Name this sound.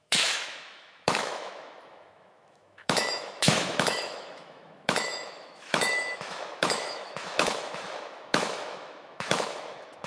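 handgun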